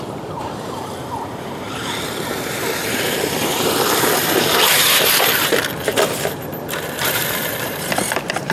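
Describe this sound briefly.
Brushless electric motor of a HobbyKing Rattler 1/8-scale 4WD buggy running on a 2S battery, its whine gliding up and down in pitch with speed, while the tyres rustle and clatter over dry leaves and hard frozen dirt.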